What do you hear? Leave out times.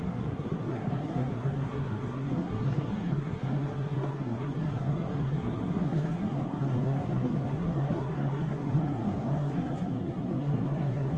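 Steady rumble and low hum of a Eurostar high-speed train running at speed, heard from inside the passenger coach, with a few faint clicks.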